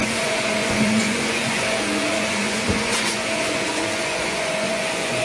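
Upright vacuum cleaner running steadily on carpet, its motor note wavering a little as it is pushed back and forth, with a couple of light knocks.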